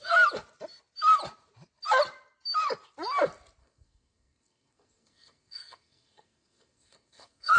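Large shaggy dog whining: five short, high yelps in quick succession, each sliding down in pitch.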